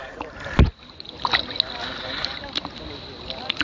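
Seawater sloshing and splashing around a camera held at the water's surface, with one loud thump just under a second in and small splashy ticks after it.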